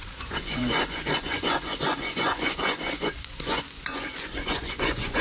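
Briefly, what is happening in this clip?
Long-handled ladle scraping and clattering against a large metal wok as fried rice is stirred over a wood fire, with a light sizzle underneath.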